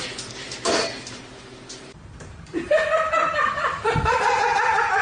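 A short thump about a second in, then a person laughing in quick, high-pitched bursts through the second half.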